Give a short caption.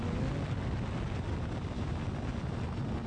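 Honda CBR1000RR sportbike's inline-four engine running at highway speed, mixed with a steady rush of riding wind on the microphone.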